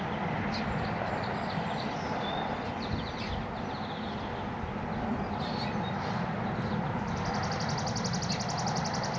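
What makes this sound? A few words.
outdoor ambience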